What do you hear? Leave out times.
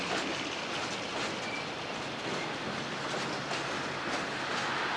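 Freight trains passing each other at a junction: wagons rolling by with a continuous rumble and a steady run of clicks and clatter from the wheels over rail joints and switches.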